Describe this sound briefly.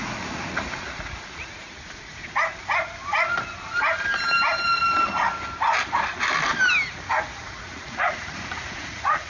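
Young bull elk sparring, their antlers clacking together in many short, irregular knocks.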